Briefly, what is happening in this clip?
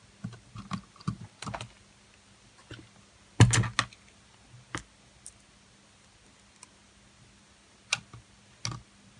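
Irregular small clicks and taps of plastic and metal parts being handled and pressed into place inside an opened Sony WM-FX811 cassette Walkman.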